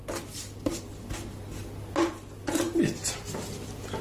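Handling sounds of a knife and a raw rack of lamb ribs on a wooden cutting board: a few scattered short knocks, the sharpest about two seconds in, over a low steady hum.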